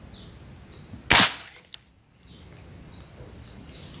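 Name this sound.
spear gun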